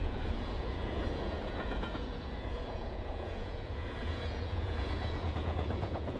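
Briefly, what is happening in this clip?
BNSF freight train cars rolling past: a steady rumble of steel wheels on the rails with many rapid clacks.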